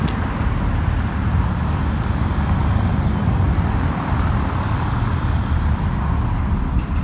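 Steady low rumble of outdoor background noise, with no single event standing out.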